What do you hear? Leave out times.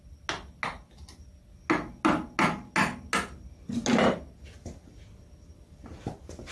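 Tools and metal parts knocking and clanking on the cast-iron crankcase and crankshaft of an International Harvester Type M 3 hp engine as the crankshaft is being removed.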